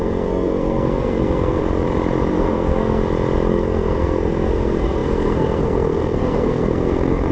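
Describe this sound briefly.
Yamaha WR250 trail bike's single-cylinder four-stroke engine running steadily while riding, its pitch rising and falling with the throttle.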